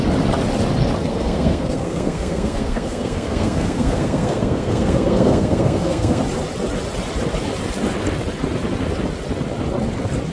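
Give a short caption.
Jet skis running at speed through choppy water: engine noise mixed with splashing wake and spray, with wind buffeting the microphone.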